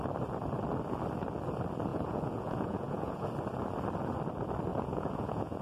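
Wind buffeting the microphone from the front of a moving open boat: a steady, dense rushing noise with no clear engine tone.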